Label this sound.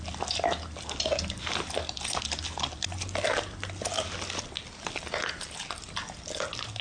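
dog chewing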